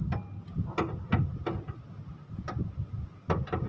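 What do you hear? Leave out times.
Sharp metal clicks, about ten at uneven spacing, from a hand wrench working the bolts of an engine's timing-belt cover, over a low rumble.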